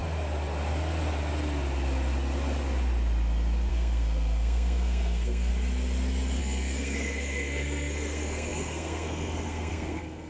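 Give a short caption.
Isuzu truck's 190 PS diesel engine labouring up a steep dirt hill climb, its engine note rising in steps under heavy load and growing loudest as the truck comes close.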